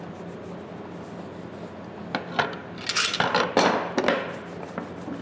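A cloth rag wiping wax onto a large pair of steel Channellock 460 tongue-and-groove pliers. From about two seconds in comes a run of sharp metal clicks and clacks with scraping as the pliers are handled and their jaws opened on the board, then a few lighter clicks.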